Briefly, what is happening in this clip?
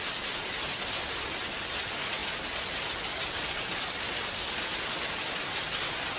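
Steady rain: a dense, even hiss of many drops landing, with no let-up or change.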